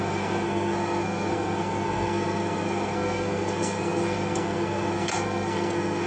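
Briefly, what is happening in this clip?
Microwave oven running with a steady electrical hum while it cooks the batter, with a few light clicks and knocks over it.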